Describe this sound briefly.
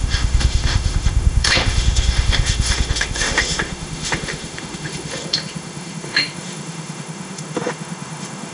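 Scattered metallic clinks and clicks as a new CV axle nut and a steel socket are handled and fitted on the front hub.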